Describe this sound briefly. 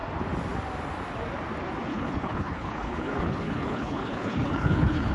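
Distant wash of city traffic from a busy avenue far below, a steady hum of many vehicles.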